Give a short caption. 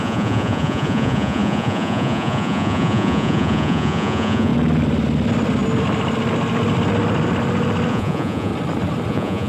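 Công nông farm truck's diesel engine running steadily while driving, loud through an exhaust pipe that is holed with its inner baffle broken.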